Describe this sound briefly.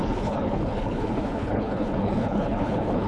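Steady engine and tyre noise of a car driving along a road at a constant pace.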